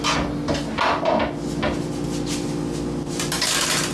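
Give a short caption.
Kitchen handling sounds at a wooden cutting board while carrots are being peeled: a few short knocks and taps.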